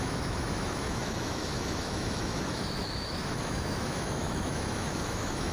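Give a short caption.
Bixler 2 RC plane in flight, heard from its onboard camera: a loud, steady rush of wind and propeller noise from its brushless motor and 9x6 propeller.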